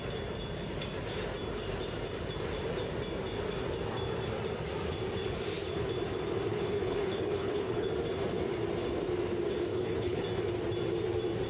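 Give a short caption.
Freight train of flatcars loaded with truck trailers rolling past close by: a steady rumble of wheels on rail.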